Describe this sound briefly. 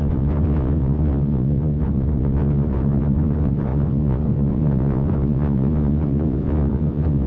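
Steady heavy wind noise buffeting the microphone of a moving motorcycle at road speed, with the low rumble of the ride underneath.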